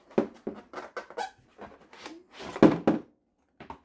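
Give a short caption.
Hollow plastic toy sink and its cardboard box being handled on a table: a series of knocks and clunks.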